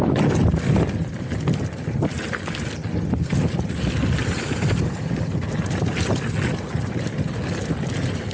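Wind buffeting the camera microphone on a fast mountain-bike descent, a dense low rumble that holds steady, with scattered short clicks and rattles.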